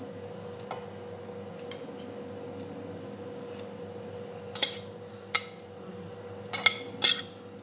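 Kitchen utensils and a plate clinking against a stainless steel pot as rice is layered in: a few sharp clinks in the second half, the loudest about five and seven seconds in, over a steady hum.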